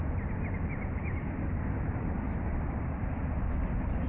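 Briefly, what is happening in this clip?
Outdoor ambience: a steady low rumble of wind on the microphone.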